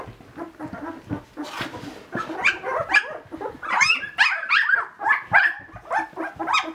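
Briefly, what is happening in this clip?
Ten-day-old Labradoodle puppies whining and squealing in many short, high, rising-and-falling cries.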